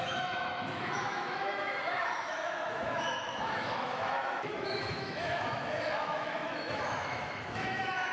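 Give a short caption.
Overlapping voices of players and spectators chattering in a large gymnasium, with a basketball bouncing on the hardwood court.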